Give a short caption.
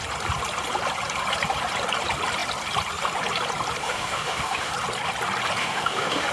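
Shallow creek trickling and babbling steadily over a low step of stones and ice.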